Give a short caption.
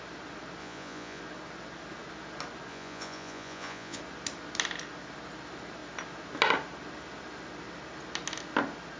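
A small hammer tapping a pin punch to drive a pin out of an Ithaca Model 49-S rifle's receiver.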